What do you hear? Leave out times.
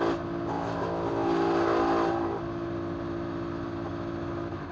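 Spindle moulder running with a rebating cutter: a steady motor whine, with the harsher noise of the cutter biting into the wood coming and going as the curved frame is fed past it in light passes.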